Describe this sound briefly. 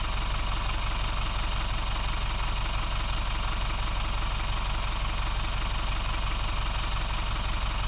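Deutz Intrac 2003 tractor's air-cooled diesel engine idling steadily with an even diesel clatter.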